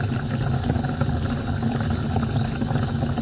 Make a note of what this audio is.
Flush refill from different place compared to the other one from my collection. Korg CM300 Mic and H6 recorder.